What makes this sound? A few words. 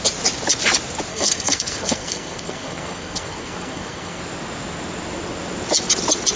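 coati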